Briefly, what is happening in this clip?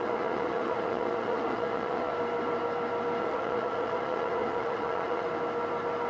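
IZh 1I611P metal lathe running under power, its spindle turning an old reamer in a newly fitted chuck for a trial cut: a steady machine whine over a constant mechanical hum.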